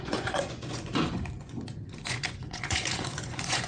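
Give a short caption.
Trading cards being handled and set down on a stack, a run of irregular light clicks and taps.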